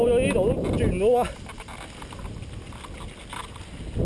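Wind and handling rumble from a mountain bike moving over rock, with a brief wavering high-pitched sound during the first second and a half.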